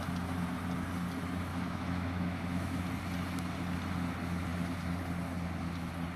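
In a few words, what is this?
combine harvester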